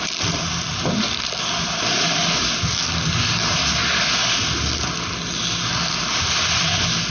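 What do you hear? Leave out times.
Massage friction: hands or tools rubbing and sliding over skin, a continuous crackly rustle with many small clicks and pops.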